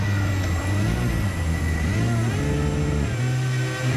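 An RC hovercraft's HP server fans running hard, their whine gliding up and down in pitch as the throttle changes.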